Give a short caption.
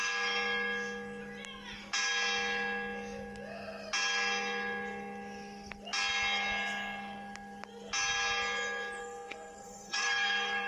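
Church bell tuned to G-sharp 3, struck (tolled, not swung) for the 11 o'clock hour.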